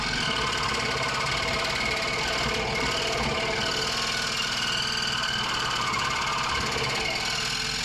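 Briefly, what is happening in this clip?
Central Machinery 16-inch variable-speed scroll saw running, its reciprocating blade cutting through a hardwood practice board with a steady rattling buzz; the owner found the saw barely had power to drive the blade through the wood.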